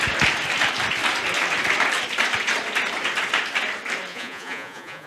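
A small audience clapping, the applause dying away near the end.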